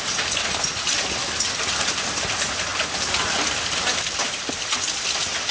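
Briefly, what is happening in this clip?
Heavy rain mixed with hail pelting down steadily, with many sharp ticks from hailstones striking.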